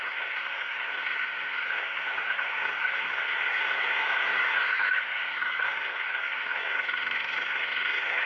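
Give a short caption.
Go-kart engine running under throttle, heard from a camera on the kart, with a steady held tone.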